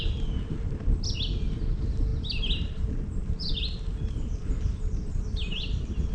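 A songbird singing short, repeated phrases about once a second, over a steady low rumble of wind on the microphone and tyres rolling on the road while cycling.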